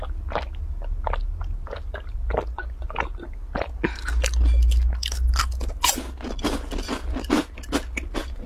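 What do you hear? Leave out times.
Close-miked crunching and chewing of crisp oat chocolate pastry cubes: runs of sharp crunches as each bite is chewed, with short gaps between bites, over a low steady hum.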